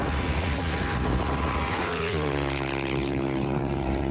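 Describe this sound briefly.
Motorcycle single-cylinder engine, a Honda CG fitted with a 250 cc Twister engine, running at full throttle and accelerating through the gears at high speed. The engine note climbs steadily and drops sharply at each upshift, several times.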